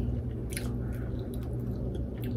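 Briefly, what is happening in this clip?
A person chewing a soup dumpling in a bite or two, with a few faint short clicks over a steady low hum.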